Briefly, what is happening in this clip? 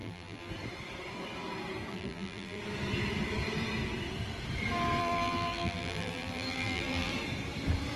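Electric passenger trains passing. First a Queensland Rail New Generation Rollingstock train runs past close by.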